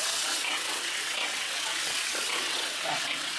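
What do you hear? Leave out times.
Sausages sizzling in hot oil in a large iron wok, with a steady hiss.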